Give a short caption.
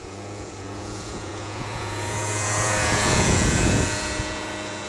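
Moped scooter engine held at steady high revs while its rear tyre spins on the ice in a burnout.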